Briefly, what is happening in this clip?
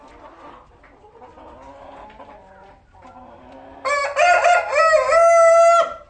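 Chickens clucking softly.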